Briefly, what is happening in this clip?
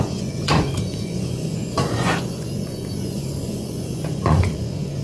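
A metal spoon stirring mulberries in syrup in a pot, knocking against the pot's side with a few sharp clinks and one longer scrape, over a steady low hum.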